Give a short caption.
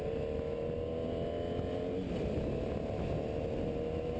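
BMW F800GS's parallel-twin engine pulling away and accelerating through the gears.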